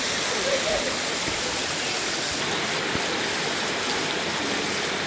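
Shallow mountain creek running over rocks and gravel: a steady rush of water.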